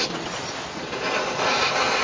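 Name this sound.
chisel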